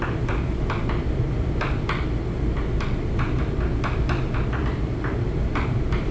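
Chalk clicking against a blackboard as words are written: an irregular run of short taps, about three a second, over a steady low hum.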